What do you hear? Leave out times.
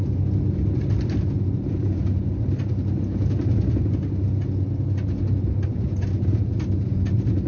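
Scania K410 coach's rear-mounted DC13 inline-six diesel, heard from inside the upper deck, running steadily at road speed with road noise; its pitch shifts slightly a few times.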